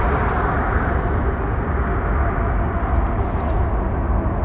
Ostviertel, Essen, Deutschland - essen, eiserne hand, fire brigade
An der Feuerwache der Berufsfeuerwehr. Der Klang des Öffnens eines Garagentors, das Starten des Einsatzwagens, Verlassen der Garagen, Abfahrt und Einschalten des Signalhorns im Wegfahren.
At the fire brigade. The sound of the opening of the garage door, the starting of the wagon machine, the departure and start of the signal horn fading away.
Projekt - Stadtklang//: Hörorte - topographic field recordings and social ambiences